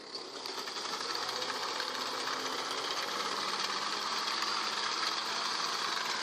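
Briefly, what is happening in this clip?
Farm tractor's diesel engine running steadily as it pulls a mounted cassava-digging harvester through hard, cloddy soil.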